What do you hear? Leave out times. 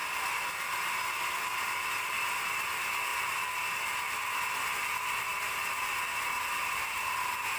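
Band sawmill running, its blade sawing through a large teak log with a loud, steady sound.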